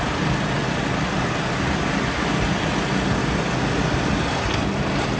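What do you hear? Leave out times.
Motorcycle engine running steadily while being ridden, with a broad rush of noise over it.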